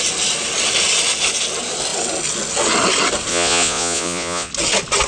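Garden hose spray nozzle spraying water onto a lawn tractor being cleaned, a steady hiss that cuts out briefly a few times near the end.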